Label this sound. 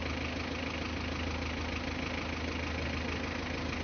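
street ambience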